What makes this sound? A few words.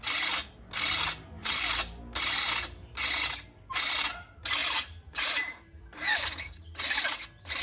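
electric drill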